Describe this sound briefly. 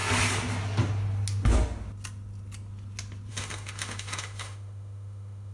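Kitchen handling noise.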